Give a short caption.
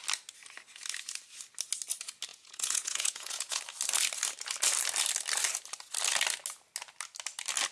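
Packaging crinkling and tearing as it is opened, in stretches with short pauses.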